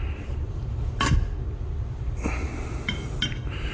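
Light metal clicks and clinks as a flat stainless steel bar and a stainless muffler shell are handled against each other: one sharp click about a second in, then two smaller ones near the end, with a soft breath-like hiss between them.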